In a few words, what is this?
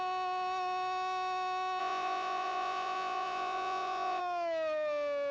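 commentator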